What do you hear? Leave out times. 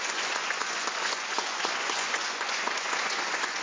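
Concert audience applauding: many hands clapping together at a steady level.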